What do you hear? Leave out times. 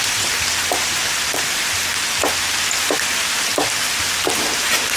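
Mixed pork offal frying on a large flat steel griddle: a steady sizzle broken by sharp knocks and a few louder scraping stretches as the pile is stirred.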